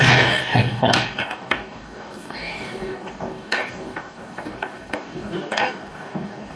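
Small porcelain teacups clinking on a table and against each other, several separate sharp clinks. Near the start a toddler sips tea noisily.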